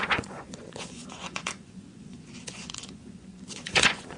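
Magazine pages being turned by hand: a loud papery swish at the start and another about four seconds in, with lighter paper rustles in between.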